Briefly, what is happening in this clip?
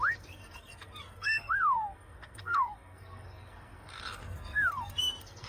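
Caique parrots giving loud, clear whistles.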